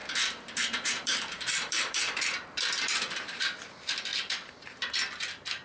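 Ratcheting wrench clicking in quick, irregular bursts as the nuts on a bicycle chain tensioner are tightened.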